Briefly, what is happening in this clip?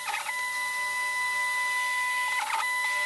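Sped-up sound of a CNC-converted BF20L benchtop milling machine cutting plastic: its stepper motors and spindle are pitched up into high whining tones that shift in steps.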